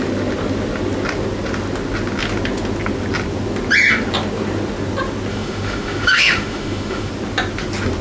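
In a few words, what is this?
parrot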